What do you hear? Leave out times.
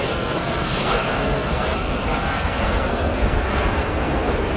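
Boeing VC-25A (747-200) on final approach with gear down, its four General Electric CF6 turbofans running as a steady jet roar.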